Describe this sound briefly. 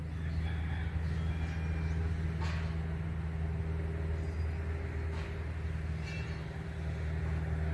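A steady low engine drone, with a few faint clicks over it.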